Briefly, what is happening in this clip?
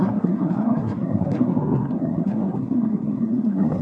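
Volkswagen Golf GTI Mk8's turbocharged four-cylinder engine and exhaust heard from inside the cabin while driving.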